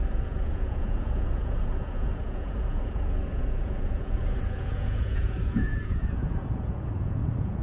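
City traffic: a double-decker bus's engine running close by, a steady low rumble with general street noise.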